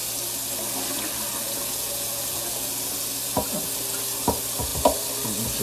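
Kitchen tap running steadily into a steel sink while raw chicken breasts are rubbed and rinsed in a stainless steel bowl. From about three and a half seconds in come a few short splashes and knocks of water and bowl.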